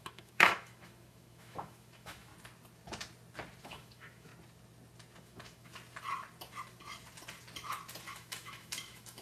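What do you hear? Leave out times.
Fork beating raw eggs in a bowl.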